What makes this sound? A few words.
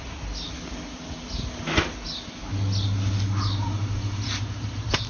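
bird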